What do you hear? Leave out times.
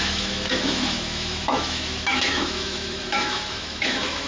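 Marinated beef chunks sizzling in hot vegetable oil in a metal wok.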